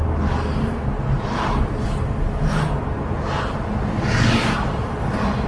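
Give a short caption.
City street traffic from a moving car: a steady low road rumble with brief swells as other vehicles pass.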